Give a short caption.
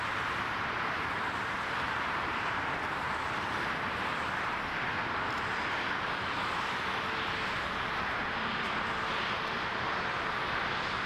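Airbus A320neo's CFM LEAP-1A turbofan engines running at taxi power as the jet rolls by, a steady jet-engine rush that holds an even level.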